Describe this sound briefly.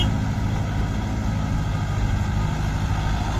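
Kubota MU5002 4WD tractor's diesel engine running steadily under load while pulling a cultivator through dry soil. It grows louder as the tractor passes close.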